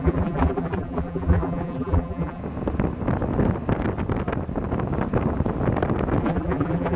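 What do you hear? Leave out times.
Wind buffeting the microphone while riding in an open-sided amphibious duck boat on a road, with the vehicle's engine and road noise running steadily underneath.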